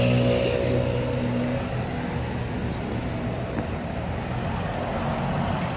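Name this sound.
motor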